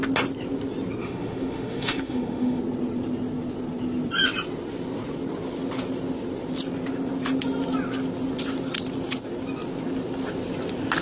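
Scattered sharp clicks and taps from hands handling a steel pipe and a tape measure, over a steady low hum. The loudest click comes about half a second in.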